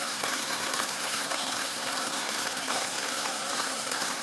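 Small Lego electric motors whirring steadily as they spin the car wash's brushes and drive the conveyor, with the brushes swishing over a toy car.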